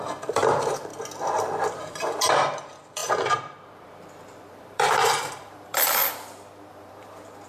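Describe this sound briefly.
Metal parts of an LED street light fitting clattering and scraping in irregular bursts as they are handled and pulled out by hand.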